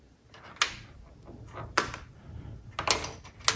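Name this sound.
clicks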